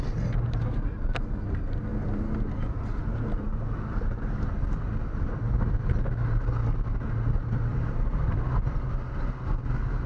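Car engine and road noise heard from inside the cabin while driving: a steady low drone with a few light clicks or rattles.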